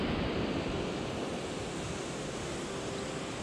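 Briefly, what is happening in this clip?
Steady wind outdoors: an even rushing noise with no sharp events.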